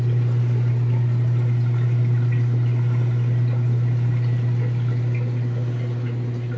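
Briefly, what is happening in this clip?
Nano reef aquarium's filtration running: a steady low pump hum with water trickling in the filter.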